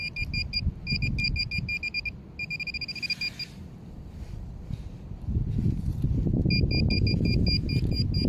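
Handheld metal-detecting pinpointer beeping in quick even pulses while probing mulchy soil, signalling metal close to its tip; the beeps come faster about two and a half seconds in, then stop. Near the middle a hand scrapes and rustles through the mulch while the pinpointer beeps again.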